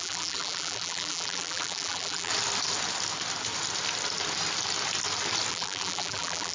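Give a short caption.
Battered fish pieces dropped into hot oil and deep-frying.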